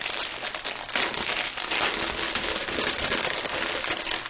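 Clear plastic bag of diamond-painting drills crinkling as it is handled and unwrapped. It crackles continuously, with sharper crackles about a second in, at two seconds and around three seconds.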